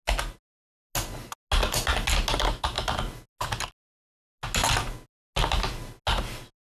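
Computer keyboard typing in short bursts of keystrokes, with stretches of dead silence between the bursts.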